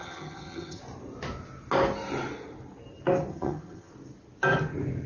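Wooden spatula stirring soup in a kadhai, with a soft stirring noise at first, then knocking against the pan three times, about a second and a half apart.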